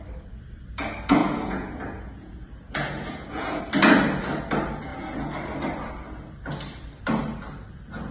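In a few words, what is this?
camera cart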